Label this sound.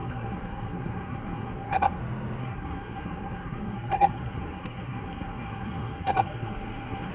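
radar detector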